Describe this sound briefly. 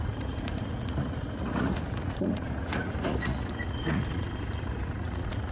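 A straw fire burning hard: a steady low rush with many sharp crackles throughout.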